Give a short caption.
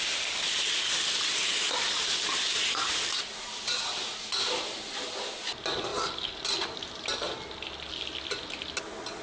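Cubes of pork belly sizzling in oil in a hot wok as their fat renders out, with a metal spatula scraping and knocking against the wok as they are stirred.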